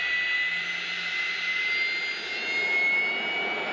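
GE J79 turbojet engine running at high power: a steady, loud jet roar with a compressor whine that climbs slightly in pitch over a few seconds.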